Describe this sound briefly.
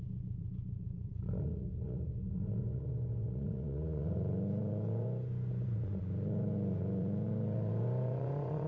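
Subaru WRX STI's turbocharged flat-four engine through a Remark axle-back exhaust, heard right at the tailpipes.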